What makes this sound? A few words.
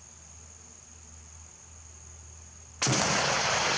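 rifle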